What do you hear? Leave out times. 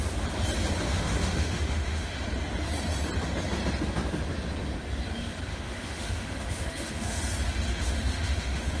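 Freight train of open-top freight cars rolling past close by: a steady low rumble of the wagons, with wheels clicking over rail joints.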